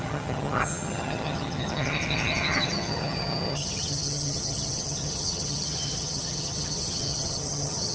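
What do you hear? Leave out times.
Nature ambience of a steady, high-pitched insect chorus.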